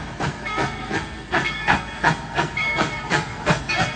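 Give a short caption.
Steam locomotive running with a rhythmic chuffing beat over steady steam hiss.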